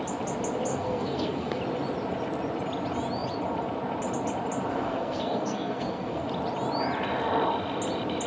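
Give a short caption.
Songbirds singing at dawn: many short high chirps and quick whistled sweeps.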